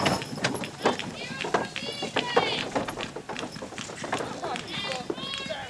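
Horse-drawn wagon moving slowly through dry corn stubble, faint: scattered knocks and rustles. Faint voices in the background.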